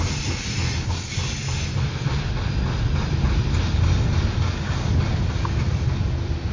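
Loaded coal hopper cars of a freight train rolling past, steel wheels clacking and hissing on the rails. The hiss dies away about two seconds in as the end of the train moves off, leaving a low rumble.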